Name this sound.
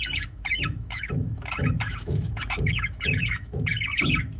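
budgie chick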